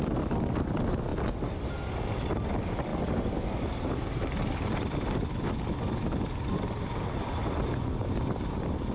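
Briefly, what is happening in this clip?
Wind rushing over the microphone of a motorcycle ridden at road speed, with the engine running underneath.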